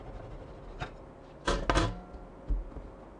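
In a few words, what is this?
knife cutting cake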